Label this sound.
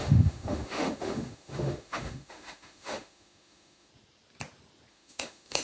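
handling noise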